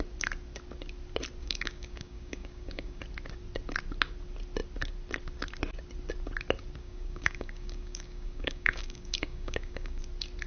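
Close-miked ASMR mouth sounds: irregular wet clicks and smacks of lips and tongue, a few a second, over a faint steady hum.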